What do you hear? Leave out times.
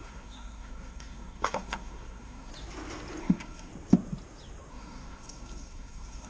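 Handling noise from working on a car's undertray: scattered sharp clicks and knocks.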